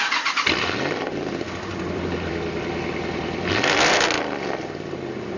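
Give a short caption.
Dodge Ram 1500's 5.7-litre HEMI V8 heard at the tailpipes through a straight-through muffler-delete exhaust.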